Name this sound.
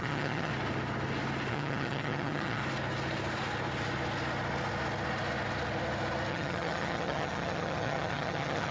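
tank engine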